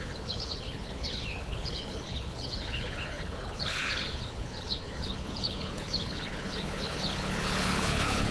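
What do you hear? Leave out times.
Outdoor ambience with many short, high bird chirps.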